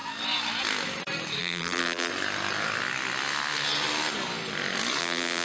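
Motocross dirt bike engines running hard on the track, their pitch rising and falling as riders rev through corners, with a brief sudden drop about a second in.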